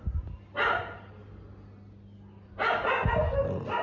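A dog barking in two bouts about two seconds apart, with a few low thumps near the start.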